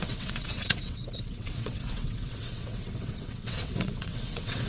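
Boat motor running steadily at low revs, with light clicks and knocks from the landing net as the landed sea trout is handled, and one sharp click about a second in.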